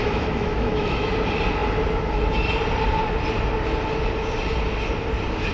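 Paris Métro line 12 MF67 train running, a steady rumble of wheels on rails with a steady hum over it.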